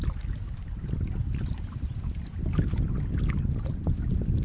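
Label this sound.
wind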